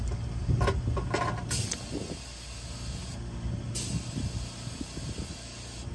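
Air-hose chuck on a trailer tire's valve stem, hissing in short bursts (about one and a half and three and a half seconds in) as air is pushed into the flat tire, over a steady low hum.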